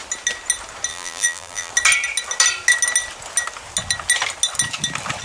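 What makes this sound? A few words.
sleigh bells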